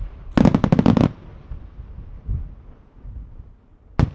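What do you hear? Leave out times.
Aerial firework shells bursting.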